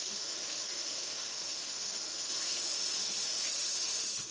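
Kitchen sink faucet running steadily as a tablespoon is rinsed clean under it. The water is shut off abruptly near the end.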